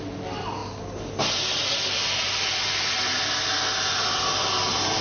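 A loud, steady hiss starts suddenly about a second in and holds for about four seconds before easing off near the end.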